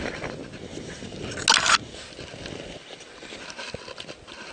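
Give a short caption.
Snow and twigs crunching and rustling as the hunter moves through brush.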